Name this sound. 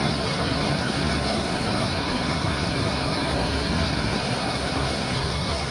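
truck engine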